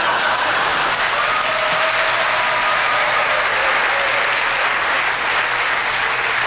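Theatre audience applauding steadily, mixed with laughter.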